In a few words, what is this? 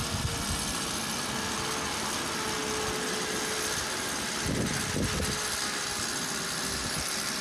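power tool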